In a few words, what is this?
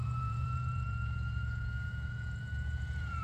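vehicle engine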